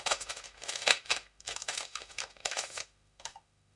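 Foil wrapper of a Yu-Gi-Oh! booster pack crinkling and tearing as it is opened by hand. The crinkling stops about three seconds in, followed by a couple of faint ticks.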